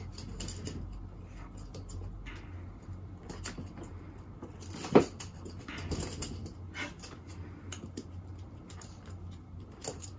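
Shiba Inu puppy scrabbling on a wooden floor as it tugs at a fleece blanket, its claws making scattered light taps and pattering, with one sharp tap about five seconds in.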